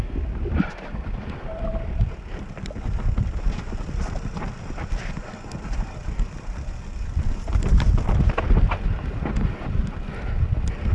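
Wind buffeting a helmet-mounted camera on a fast mountain-bike descent, with the tyres running over dirt and rock and scattered clicks and rattles from the bike. It gets louder about two-thirds of the way through.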